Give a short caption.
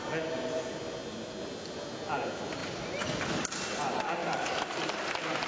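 Voices calling out over the murmur of a large hall.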